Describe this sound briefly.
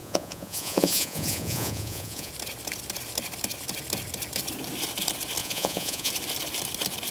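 Phillips screwdriver turning the small retaining screw into a car's MAP sensor by hand: faint, scattered ticks, scraping and rustling.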